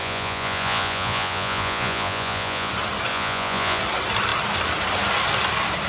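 H0-scale model trains rolling along the track: a steady rattling rumble of small wheels on rails, with fine irregular clicks.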